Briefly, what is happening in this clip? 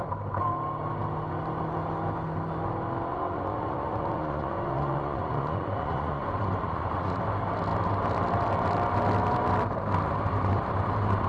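Engine of an open-cockpit track car heard onboard at speed, its pitch rising and falling as the driver accelerates and brakes through the gears.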